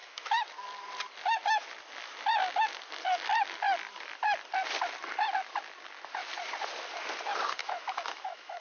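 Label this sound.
goose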